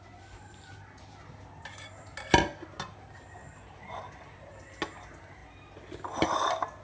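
Dishes and utensils being handled: a few sharp clinks and knocks, the loudest about two and a half seconds in, and a short burst of scraping noise near the end.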